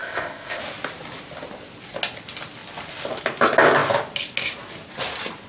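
Things being handled and moved about by hand: scattered light clicks and knocks, with one louder clatter about three and a half seconds in.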